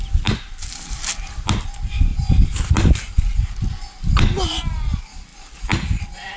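Six sharp tool blows at an even pace, about one every second and a half, with sheep bleating twice in the second half.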